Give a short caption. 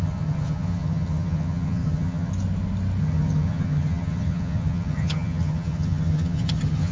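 A steady low engine-like hum runs throughout.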